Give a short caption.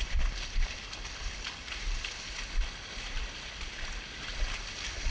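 Several people wading through shallow muddy water, their feet splashing and sloshing with each step, with irregular low thumps.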